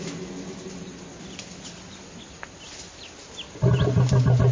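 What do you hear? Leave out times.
A sedated Asian elephant's loud, rattling snore-like breaths.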